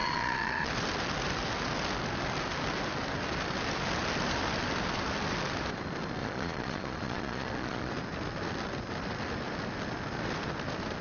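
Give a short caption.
Electric RC model plane's motor and propeller whining over heavy wind rush on the onboard camera. The whine wavers in pitch with throttle and drops out abruptly several times, leaving only the rush of wind.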